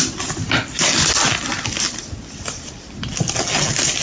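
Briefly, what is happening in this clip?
Cellophane shrink-wrap being pulled off a paperback book and crumpled in the hands: crinkling with many sharp crackles.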